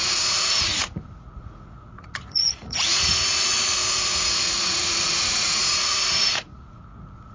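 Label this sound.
drill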